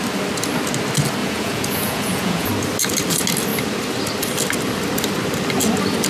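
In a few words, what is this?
metal parts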